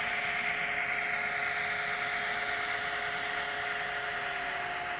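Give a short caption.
N scale model diesel locomotive running along the track: a steady whine of its small electric motor over the rattle of its wheels on the rails.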